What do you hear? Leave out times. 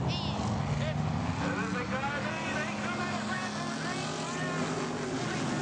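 A pack of hobby-class dirt track race cars running laps together, their engines blending into a steady drone, with indistinct spectator chatter close by.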